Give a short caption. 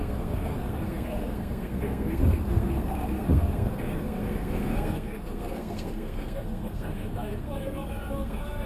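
Public bus running along the road, heard from the front seat: a steady engine and road rumble.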